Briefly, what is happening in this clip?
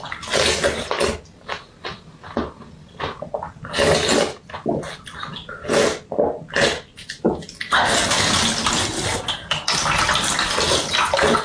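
Close-miked eating of a block of frozen red drink: sharp icy crunches and bites.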